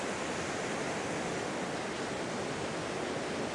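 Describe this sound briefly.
Ocean surf breaking on a sandy beach: a steady, unbroken rush of wave noise.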